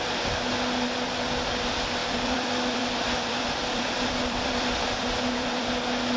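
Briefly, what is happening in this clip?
Farm machinery running steadily.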